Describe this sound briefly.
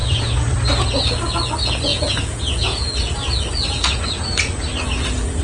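Chickens calling.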